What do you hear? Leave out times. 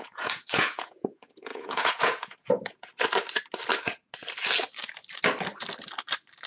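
A football card pack's plastic wrapper torn open and crinkled by hand, among the rustle of cards being handled. Irregular crinkling throughout.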